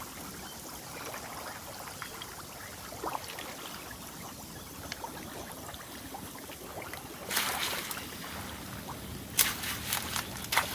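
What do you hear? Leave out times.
Water sloshing and trickling around a small boat.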